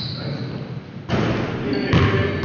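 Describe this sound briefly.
Basketball being dribbled and bouncing on a hardwood gym floor, with sneakers squeaking and players calling out, all echoing in a large gym.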